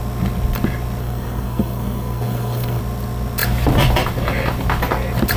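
Low steady hum of room tone with a few faint clicks. About three seconds in, irregular rustling and scraping starts and grows louder as a plush hand puppet is handled and pushed up against the webcam.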